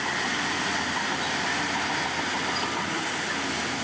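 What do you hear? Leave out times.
Heavy diesel earthmoving machinery running steadily under load.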